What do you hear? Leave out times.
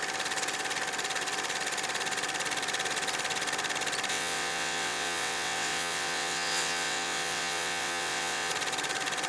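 Steady mechanical running noise with an even hiss and a thin steady whine, like a film projector running.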